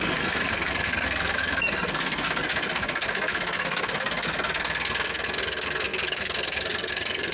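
The 1909 EMF's 30-horsepower gasoline engine running steadily, a fast even chugging of firing pulses.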